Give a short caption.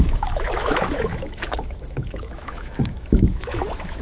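Water splashing and small knocks around a kayak.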